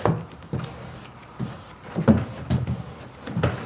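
Felt-edged plastic squeegee wiping application fluid out from under a wet vinyl stripe on a metal tailgate panel: a run of short, irregular rubbing strokes.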